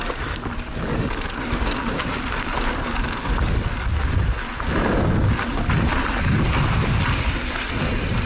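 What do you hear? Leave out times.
Mountain bike riding down a dry, rocky dirt trail: tyre noise and rattling from the bike, with sharp clicks as it hits rocks and wind buffeting the camera microphone, the rumbling heaviest later on.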